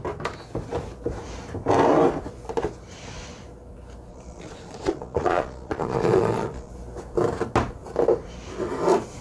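Fabric patches of a quilt block being handled and slid across a table: several short, irregular rustles, with one sharp click about seven and a half seconds in.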